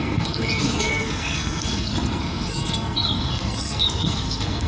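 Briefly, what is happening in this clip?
Small birds chirping over steady open-air background noise.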